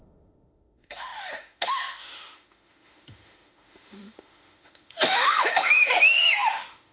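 The last of an explosion's rumble dies away, then a man coughs twice, and about four and a half seconds in he breaks into a longer, hoarse coughing fit.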